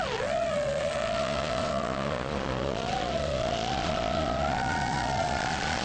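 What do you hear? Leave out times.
Whine of an FPV freestyle quadcopter's iFlight Cyber Xing 2207.5 1777kv brushless motors and propellers, pitch rising and falling constantly with the throttle.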